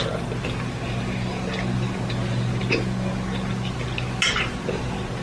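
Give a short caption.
A person chewing a mouthful of lobster tail meat, with soft wet mouth noises and a few small clicks.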